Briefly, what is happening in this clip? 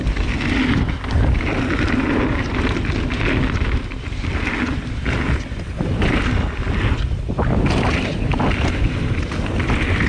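Mountain bike descending a dirt singletrack: a continuous rumble of tyres on the trail with frequent knocks and rattles over bumps, and wind buffeting the microphone.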